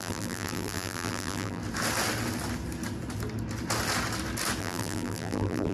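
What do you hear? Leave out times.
Tissue paper rustling and crinkling as it is folded back inside a cardboard shoebox.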